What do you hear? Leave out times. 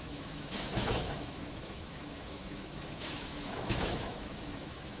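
CB-450XWS flow-wrapping machine running as a packing line.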